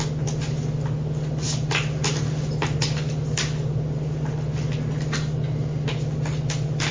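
Scattered light clicks and taps of trading cards and plastic card holders being handled and sorted, over a steady low electrical hum.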